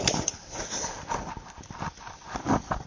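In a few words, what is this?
machinery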